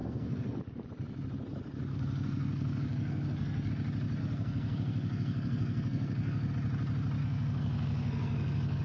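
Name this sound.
motorcycle engine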